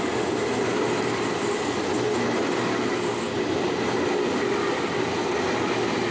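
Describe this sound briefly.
Electric multiple-unit commuter train approaching and passing close by, its wheels running on the rails.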